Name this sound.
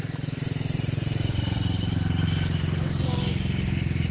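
engine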